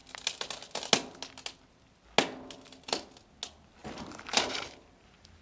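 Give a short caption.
Steel trailer rails and supports being handled and shifted: clusters of metal clanks, knocks and scraping, broken by short quieter gaps.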